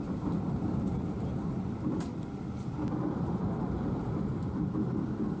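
Cabin noise of a high-speed passenger ferry cruising at about 74 km/h: a loud, steady rumble with no breaks.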